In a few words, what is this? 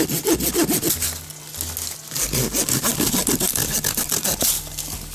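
hand saw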